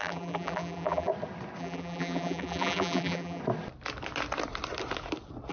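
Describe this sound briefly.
Crinkly plastic snack bags being picked up, handled and set down on a table: repeated bursts of rustling and crinkling with short pauses between.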